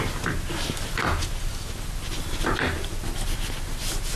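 Clutch basket and plate pack being worked onto the engine's shaft by hand: faint small knocks, with two sharper metallic clicks about a second and a half apart.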